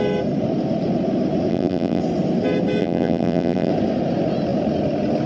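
A line of school buses driving past on a wet street: steady engine and tyre noise, broken by a few short horn toots near the start, about three seconds in and at the very end.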